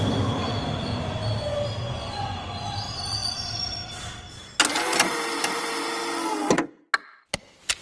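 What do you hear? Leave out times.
Subway train running.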